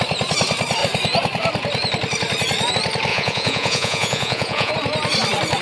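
A small engine running steadily at an even, fast chug, with the voices of a crowd and children in the background.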